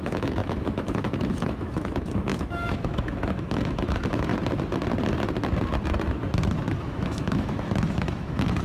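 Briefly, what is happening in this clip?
Fireworks display.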